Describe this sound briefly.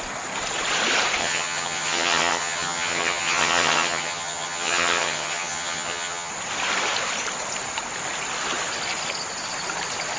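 Shallow river current flowing and splashing in a steady hiss.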